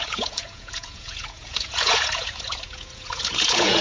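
Shallow water splashing and trickling as hands work a fish out of a gill net, in several short surges with the loudest near the end.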